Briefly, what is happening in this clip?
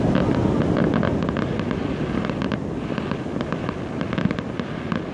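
Aerial fireworks going off: many sharp bangs and crackles in quick, irregular succession over a steady low rumble.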